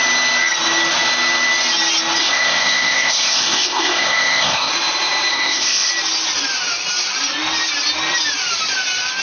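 Portable table saw running and cutting rabbet and lap joints in a pine 2x4, a steady motor-and-blade whine over sawing noise. In the second half the pitch sags and recovers a few times as the blade takes load in the wood.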